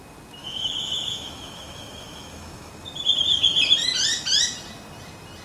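Pacific Baza calling: a long, steady, high whistle starting about half a second in, then a second whistle that breaks into a quick series of short falling notes.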